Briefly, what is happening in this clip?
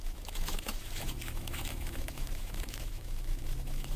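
Nissan Pathfinder SUV driving slowly over a bumpy grass field while towing a kart on a rope, heard from inside the cabin: a steady low engine and tyre rumble with scattered knocks and rattles.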